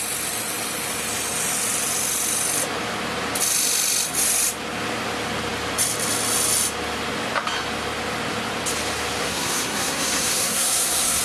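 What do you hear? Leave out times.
Wood lathe spinning a wooden blank while a hand-held turning tool cuts and scrapes its inside in a finishing cut, a steady rasping hiss over the lathe's motor hum. The cutting hiss drops away briefly several times.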